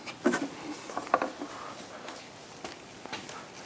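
A few faint knocks and clicks from the top cowling of an outboard motor being lifted off and handled, the clearest about half a second in and again a little later, then smaller ticks.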